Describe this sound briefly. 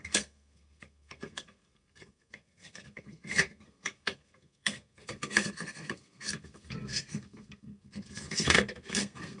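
Metal parts of a Smith & Wesson M&P15 AR-15 upper receiver being handled.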